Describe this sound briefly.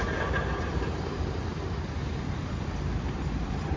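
Steady low rumble of busy street ambience from traffic and idling vehicles, with construction machinery nearby.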